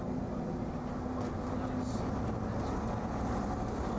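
Diesel engine and drivetrain of an AEC Routemaster coach bus under way, heard from inside the bus: a steady drone with a constant low hum, over road noise.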